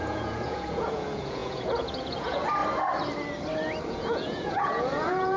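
Dogs howling and yipping, with several short calls and one long howl near the end that rises and then falls in pitch.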